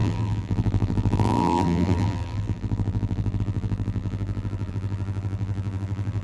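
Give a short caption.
Honda CBR250R's single-cylinder engine idling through an aftermarket Moriwaki silencer.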